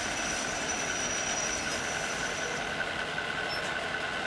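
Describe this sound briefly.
SŽ class 664 diesel locomotive's EMD two-stroke engine drawing closer with a freight train.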